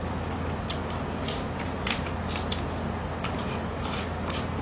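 Close-up eating sounds: scattered small clicks of metal chopsticks and a spoon against bowls, with chewing and brief slurps. A steady low hum runs underneath.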